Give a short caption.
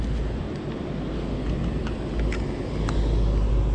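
Street sound of a car going past.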